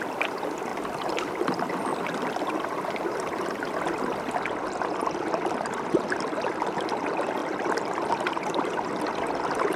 everything is frozen: cracking, moaning trees in wind, little river in the valley